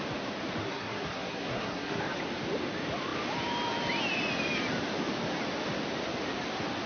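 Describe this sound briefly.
Ocean surf washing onto the beach in a steady rush.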